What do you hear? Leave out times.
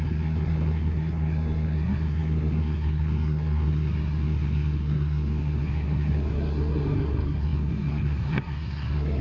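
Motorcycle engine running while riding at a steady pace, its pitch shifting briefly a few times as the revs change.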